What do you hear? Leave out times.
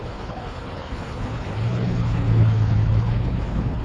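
Vehicle driving, heard through an action camera mounted on its outside: wind buffeting the microphone over a low road rumble.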